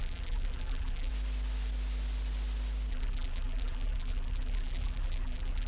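Steady tape hiss with a loud, constant low mains hum underneath, the background noise of a VHS tape playing over a silent warning card.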